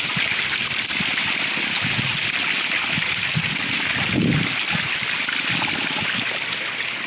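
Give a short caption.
Waterfall running steadily over rocks, a continuous trickling rush of water.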